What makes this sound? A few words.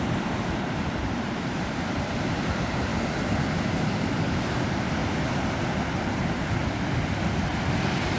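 ocean surf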